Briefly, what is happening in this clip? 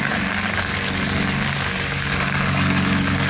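Chicken sizzling in a cast-iron Dutch oven over hot coals: a steady hiss.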